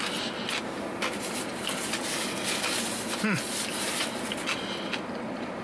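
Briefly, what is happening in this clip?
Close-up chewing of a fried chicken tender in a soft bun: faint wet mouth clicks and crackles over a steady low background hum.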